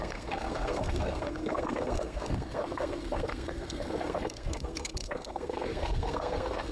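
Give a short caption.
Electric pet hair clipper running with a steady buzzing hum while shaving a dog's matted coat, an irregular rustling over the hum.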